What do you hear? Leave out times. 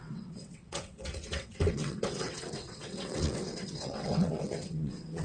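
Cat vocalizing faintly, with scattered light knocks from a small plastic toy ball and paws on a laminate floor.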